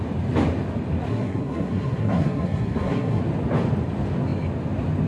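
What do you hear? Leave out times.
Express train running over a rail bridge, heard from inside a coach: a steady rumble of wheels on rails, broken by irregular sharp clacks.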